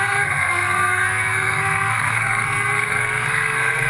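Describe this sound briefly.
Sportbike engine heard from on the bike, pulling through a run of corners at track speed, its revs rising and falling with the throttle.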